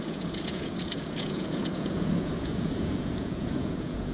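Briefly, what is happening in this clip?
Wind gusting on the microphone over a steady wash of surf, with scattered light clicks and rustles as a hooked sea bass and lure are handled.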